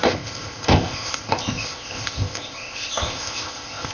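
Plastic wheelie bin being unlatched and its lid opened with a metal snake hook: about five separate knocks and clunks of plastic and metal, the loudest about a second in.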